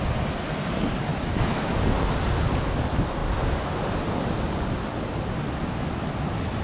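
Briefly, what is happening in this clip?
Steady rushing of a rocky river, mixed with wind buffeting the microphone.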